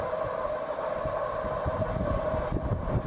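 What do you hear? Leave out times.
Standing 15-inch gauge 4-6-2 Pacific steam locomotive 'Typhoon' giving off a steady, pitched hiss of escaping steam. Gusts of wind rumble on the microphone now and then.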